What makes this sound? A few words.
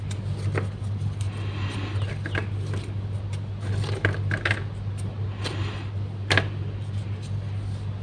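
cardboard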